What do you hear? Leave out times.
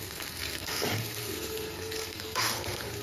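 Flat metal spatula stirring and scraping rice in a metal kadai over a gas flame, with a steady frying sizzle.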